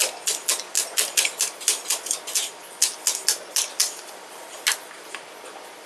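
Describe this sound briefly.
Chef's knife chopping a green onion on a plastic cutting board.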